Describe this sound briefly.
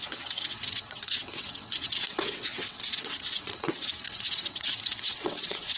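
Sped-up rustling and crinkling of folded paper origami units as they are handled and pushed onto one another: a dense, continuous run of quick crackles and ticks.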